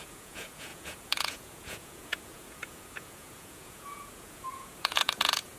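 Light clicks and taps of a cat pawing and nosing at a laptop's screen and keys, a scattered few at first, then a quick run of louder clicks near the end. Two faint short chirps, from the bird video playing on the laptop, come just before that run.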